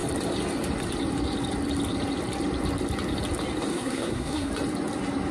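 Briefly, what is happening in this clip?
Steady roar of a high-flame gas wok burner with a faint hum, and a metal ladle now and then clicking and scraping against the wok.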